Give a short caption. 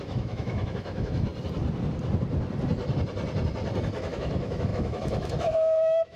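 Narrow-gauge steam locomotive Lyd running past hauling its coaches, its noise mixed with heavy wind on the microphone.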